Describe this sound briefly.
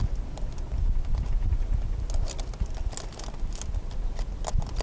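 Scattered light clicks and metallic clinks of climbing hardware (carabiners, pulleys and rope gear on a harness) as the gear and a battery chainsaw are handled, over a steady low rumble.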